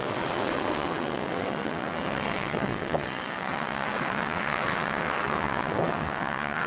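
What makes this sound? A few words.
traffic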